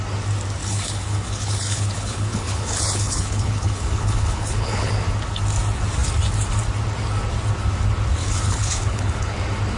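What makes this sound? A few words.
rustling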